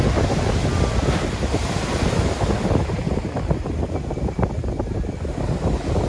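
Waves breaking and surf washing up a pebble beach, with wind buffeting the microphone.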